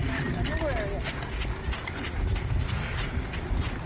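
Hoofbeats of a ridden horse trotting on soft sand arena footing, a run of dull, uneven thuds.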